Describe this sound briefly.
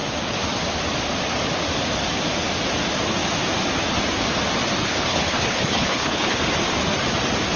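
Small waterfalls cascading over moss-covered rock steps, a steady loud rush of falling water.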